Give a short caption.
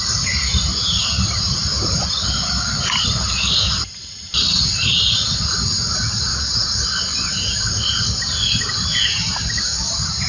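Forest ambience.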